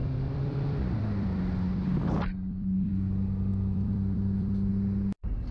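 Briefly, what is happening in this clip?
Car engine heard from inside the cabin while driving, its pitch sliding up and down a few times as the speed changes. Loud wind and road noise rushes over it for most of the stretch.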